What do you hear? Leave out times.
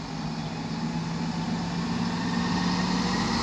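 Diesel multiple unit of Regio-Shuttle type (DB Class 650) running past close by, its engine and transmission whine rising in pitch as it picks up speed.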